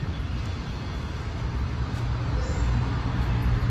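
Road traffic noise with a motor vehicle's engine running close by. Its low hum grows louder over the last second or so.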